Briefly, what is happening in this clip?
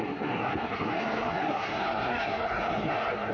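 Boeing 777's twin GE90 turbofans at takeoff power as the airliner accelerates down the runway past the listener. A whine slowly falls in pitch as it goes by.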